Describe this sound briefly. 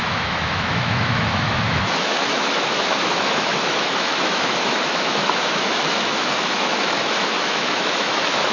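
Shallow mountain stream rushing over rocks, a steady hiss of running water.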